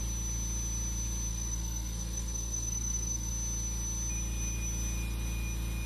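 High-speed power carver running at about 250,000 RPM: a steady high-pitched whine over a low hum. A second, lower whine joins about four seconds in.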